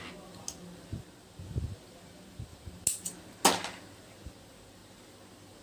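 A few sharp clicks and light knocks from handling beading materials off-camera, the loudest click about three and a half seconds in.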